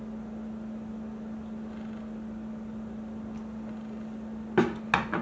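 Parts of a 3D-printed plastic harmonic drive being handled during disassembly: a quiet stretch, then three sharp knocks in quick succession about four and a half seconds in, as parts knock against each other and the table. A steady low hum runs underneath throughout.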